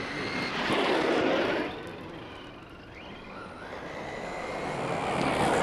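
Brushless-motored 1/10-scale RC monster trucks running at full speed on tarmac: a high electric motor whine over tyre rush. It is loudest as one truck passes about a second in, and swells again near the end.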